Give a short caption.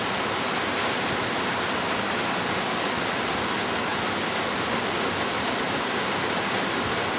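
The Nisqually River in flood: swollen, fast water rushing with a loud, steady roar.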